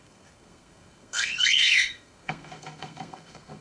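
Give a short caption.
Cockatiels chirping.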